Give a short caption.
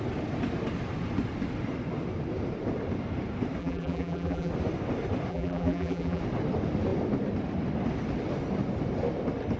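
Argo Lawu executive train, hauled by a CC206 diesel-electric locomotive, running straight through the station without stopping: a steady loud rumble of engine and wheels on the rails.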